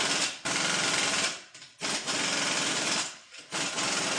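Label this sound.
impact wrench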